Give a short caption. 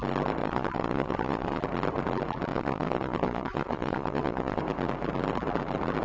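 Shelby Cobra V8 engine running steadily at low speed near idle.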